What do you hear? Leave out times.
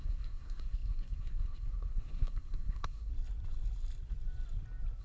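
Kayak moving over choppy water, water splashing along the hull, with a steady low rumble of wind on the action camera's microphone.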